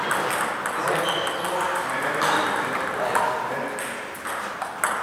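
Celluloid-style table tennis ball ticking off rackets and the table in a few separate sharp hits.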